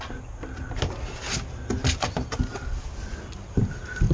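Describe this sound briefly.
Cardboard grill shipping box being opened by hand: flaps scraping and rustling.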